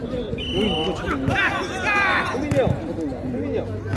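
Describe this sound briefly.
Jokgu players shouting calls and encouragement to each other during a rally, with a few sharp thuds of the ball being kicked. Short high steady tones sound several times.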